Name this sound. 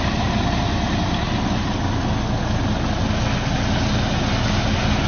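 truck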